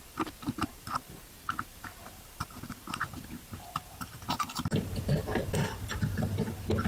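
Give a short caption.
Thin bent metal pick scraping and ticking inside a phone's charging port as it digs out packed lint.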